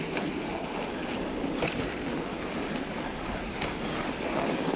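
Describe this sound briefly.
A mountain bike on studded Schwalbe Ice Spiker tyres rolling over packed snow: a steady rushing tyre noise mixed with wind on the microphone, with occasional knocks and rattles from the bike over bumps.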